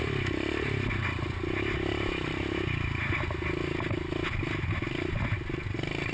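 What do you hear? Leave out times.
Kawasaki KLX110 pit bike's small four-stroke single-cylinder engine being ridden hard, its pitch rising and falling as the throttle is worked. Sharp knocks and rattling clatter as the bike bounces over the rough dirt trail.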